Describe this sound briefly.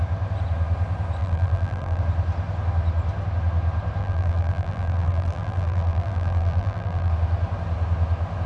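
Diesel-electric locomotives of a TasRail coal train, 2054 and 2051, running as the train approaches slowly to stop.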